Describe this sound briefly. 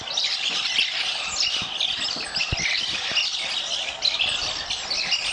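A pack of banded mongooses chattering: a dense, constant stream of quick high-pitched twittering chirps from many animals at once, the calls of a group mobbing a snake.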